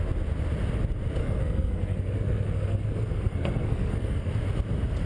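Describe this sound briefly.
1983 Yamaha Venture XVZ12TK's V4 engine running steadily as the touring bike rolls slowly along a rough dirt track, under a constant rush of riding noise.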